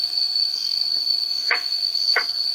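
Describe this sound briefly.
Kitchen knife slicing garlic cloves on a wooden cutting board: about six faint, sharp taps of the blade hitting the board at uneven intervals. A steady high-pitched whine runs underneath.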